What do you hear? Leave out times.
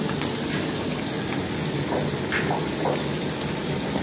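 Meatballs (tefteli) deep-frying in hot oil in a kazan.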